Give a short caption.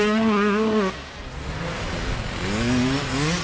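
Small youth dirt bike engines revving hard on a rough wooded trail, their pitch rising and falling with every throttle change.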